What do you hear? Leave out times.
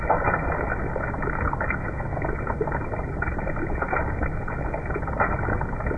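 Chicken and fried brown onions frying in oil and gravy in a pan, sizzling faintly with light crackles as they are stirred.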